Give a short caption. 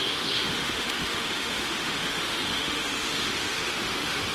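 Steady outdoor ambience: a constant rushing noise like a flowing stream.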